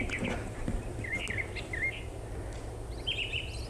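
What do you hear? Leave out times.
Small birds chirping.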